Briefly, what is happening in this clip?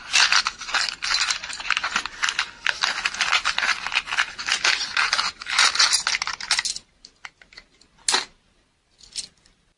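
A small cardboard toy box being torn open by hand.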